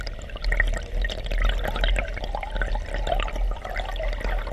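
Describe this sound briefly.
Water pouring over a small rocky waterfall on a brook, a steady hiss.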